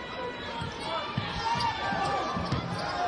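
A basketball dribbled on a hardwood arena court, a run of short irregular bounces, over the background noise and voices of the arena crowd.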